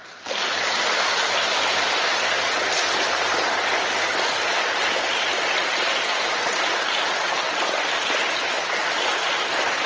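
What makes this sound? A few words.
applause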